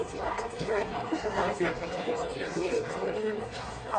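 Chatter of many voices talking at once in a busy restaurant dining room, overlapping conversations with no single clear speaker.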